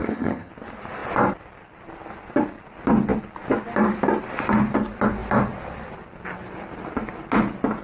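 Hand-rolling cookie dough into balls gives a soft rubbing sound for about two seconds. It is followed by a series of separate dull taps and knocks as the dough balls are set down on the worktop, one is pressed flat under the palm and a wooden rolling pin is taken up near the end.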